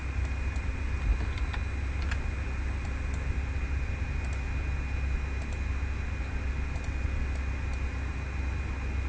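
Steady low hum and hiss of background noise with a faint steady high tone, and a few faint scattered clicks of a computer mouse.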